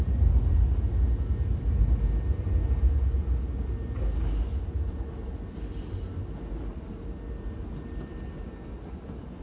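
Hankyu electric commuter train pulling away from the platform, its low rumble of wheels and running gear fading steadily as it leaves.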